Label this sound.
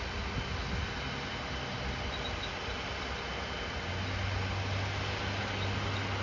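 motor grader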